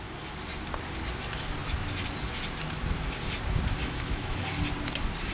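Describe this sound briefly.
Ink pen scratching on paper in many quick short strokes as a detailed line drawing is made, over a low background rumble.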